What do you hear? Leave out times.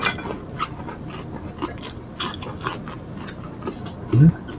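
Close-miked chewing and biting of crispy fried pork skin: irregular crunchy crackles.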